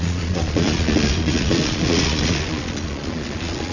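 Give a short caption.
Freight train of covered hopper cars and tank cars rolling past, its wheels clacking and rumbling on the rails.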